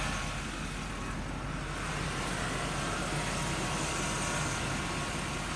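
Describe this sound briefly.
Chevrolet C5500's 6.6-litre Duramax V8 turbodiesel idling steadily, with a thin steady whine over the low diesel hum.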